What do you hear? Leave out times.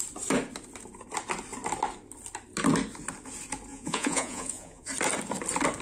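Cardboard packaging rustling and scraping as the flaps and inner tray of a TV box's retail box are opened and its contents (power adapter, cable, remote) are moved about, with scattered light knocks.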